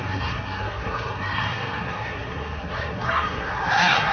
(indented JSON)
{
  "title": "Berlin Gropiusstadt - ambience at Gropiushaus",
  "date": "2012-09-23 15:50:00",
  "description": "Sunday afternoon, Equinox, first autumn day. ambience at Gropishaus, lots of echoing sounds from in and outside.\n(SD702, Audio Technica BP4025)",
  "latitude": "52.43",
  "longitude": "13.47",
  "altitude": "54",
  "timezone": "Europe/Berlin"
}